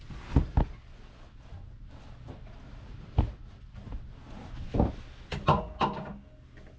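Scattered knocks and clicks, about eight in all, of hands and a rag working around an air-handler fan's pillow-block bearing and belt pulley while old grease is wiped out. A steady low hum runs underneath.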